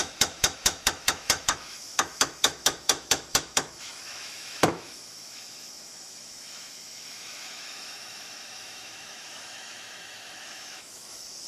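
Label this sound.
hammer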